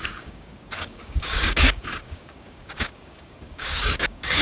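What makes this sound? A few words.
hardboard panel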